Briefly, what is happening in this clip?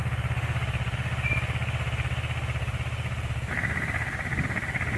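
Ursus tractor's diesel engine running steadily while pulling a seed drill, a fast even chugging.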